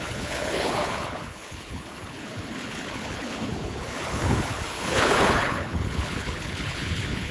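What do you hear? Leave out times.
Sea waves washing onto the shore, swelling up a few times, with wind buffeting the microphone.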